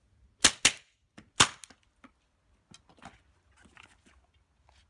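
A gun fired three times, two shots in quick succession and a third under a second later, followed by fainter knocks and clatters.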